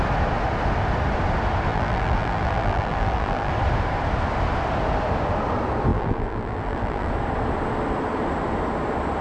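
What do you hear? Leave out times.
Steady road noise from a car driving on asphalt, heard through a GoPro mounted low on the outside of the car: tyre rumble and wind noise on the microphone.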